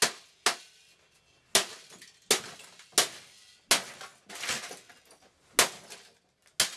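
A golf club repeatedly striking the plastic casing and circuit boards of a Rank Arena A0-501 portable TV radio cassette player: about eleven sharp cracks at an uneven pace, with a pause of about a second after the first three. Broken plastic pieces clatter after the hit about three and a half seconds in.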